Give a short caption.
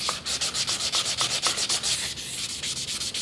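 Sandpaper rubbed back and forth over the steel face of a Victorinox chef's knife blade in quick, even strokes, polishing out scratches left by careless whetstone sharpening.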